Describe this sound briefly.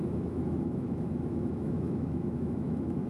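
Steady cabin drone of a Boeing 737-800 in flight, heard from a rear window seat: its CFM56-7B turbofan engines and the airflow over the fuselage make a constant low rumble with a faint steady hum, unchanging throughout.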